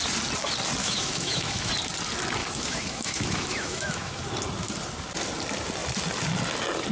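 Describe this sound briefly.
A penned flock of sheep and goats moving about: hooves and bodies shuffling.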